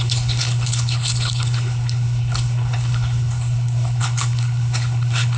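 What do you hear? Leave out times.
Two guinea pigs chewing and crunching tong ho (garland chrysanthemum) stems: a dense run of crisp, rapid nibbling clicks with a few sharper crunches. A steady low hum runs underneath.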